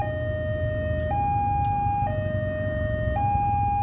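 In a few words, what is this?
crossing siren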